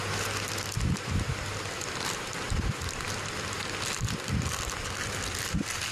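Clear plastic bag crinkling as hands squeeze and knead soft fishing-bait dough inside it, mixing in a little cooking oil. Dull low thumps come every second or so.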